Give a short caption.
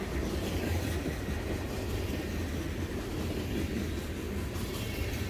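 Freight train cars rolling past: a steady heavy rumble with wheels clacking over the rail joints, and a faint, high metallic squeal from the wheels at times.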